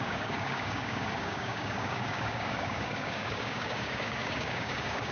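Flowing water running steadily, a constant rushing like a small stream.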